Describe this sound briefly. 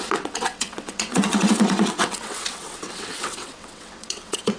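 Utility knife slitting the packing tape along the seams of a cardboard shipping box: short rasping cuts, crinkling tape and many small clicks and scrapes as the box is handled and turned.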